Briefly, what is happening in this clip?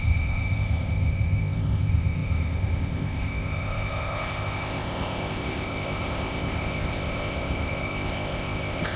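Car engine idling steadily on a freshly rebuilt Edelbrock 650 carburetor, with a thin steady high-pitched tone over the rumble.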